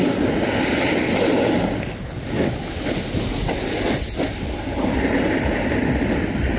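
A snowboard sliding and scraping over packed, groomed snow, making a continuous rushing noise that eases briefly about two seconds in, with wind on the microphone.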